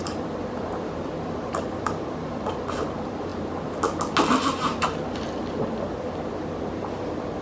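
A man drinking a michelada from a tall glass: faint swallowing sounds and small clicks, with a louder cluster of them about four to five seconds in.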